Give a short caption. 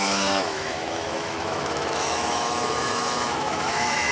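Pocket bike (mini-moto) engines revving high as the little bikes pass one after another through a corner.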